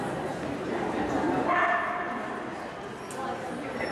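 Dog barking in a large indoor arena, amid a steady murmur of voices, with one louder burst about halfway through.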